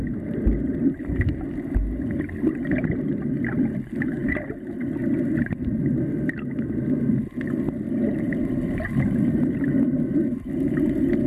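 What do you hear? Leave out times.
Muffled underwater water noise with gurgling, heard from below the surface.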